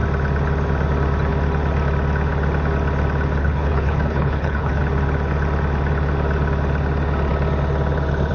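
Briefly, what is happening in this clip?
Vintage threshing machine running at work, driven by a long flat belt from a tractor, with the tractor engine running steadily. The first part is noisier, with rapid clicking near the baler.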